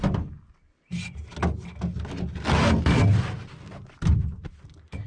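Pieces of outdoor carpet being pulled up and dragged across a floor panel: a rough scraping rustle in several strokes, with a sharp knock about four seconds in.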